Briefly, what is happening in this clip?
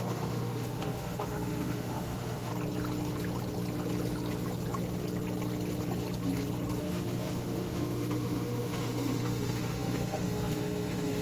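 Water pouring and trickling down a rock waterfall into a koi pond, steady, over a low steady hum.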